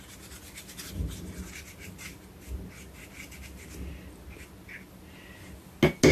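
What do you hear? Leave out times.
Soft, scratchy rubbing of a round watercolour brush laying a wash across cold-press watercolour paper.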